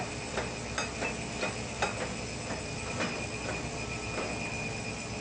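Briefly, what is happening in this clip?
Hydraulic pile breaker worked by an excavator.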